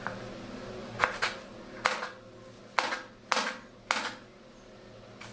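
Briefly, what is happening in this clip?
Kitchen knife chopping tomatoes on a wooden cutting board: irregular sharp knocks of the blade striking the board, some in quick runs of two or three.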